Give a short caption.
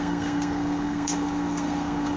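A few faint, isolated clicks, about three, from a small plastic catcher's mask being worked onto a bobblehead figure, over a steady low hum.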